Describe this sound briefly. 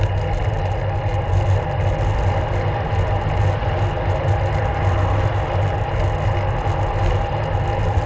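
Steady rumble of wind and road noise on the camera's microphone while riding a road bike along a street, with car traffic close by.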